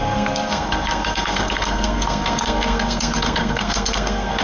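Typing on a computer keyboard: a few scattered keystrokes, then a quick, dense run of key clicks from about a second in.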